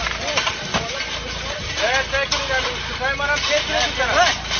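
A crowd of people shouting and calling out over one another, many voices overlapping, with a few sharp knocks among them.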